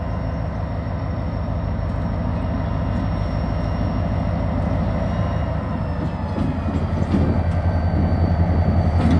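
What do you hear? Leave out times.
EMD GP40-2 diesel locomotive's turbocharged 16-cylinder engine running.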